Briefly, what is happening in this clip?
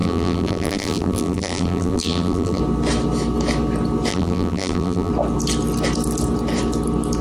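A person chewing food with the mouth closed.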